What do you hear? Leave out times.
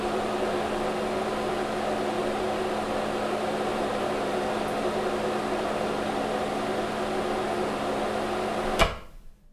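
Microwave oven running with a steady hum.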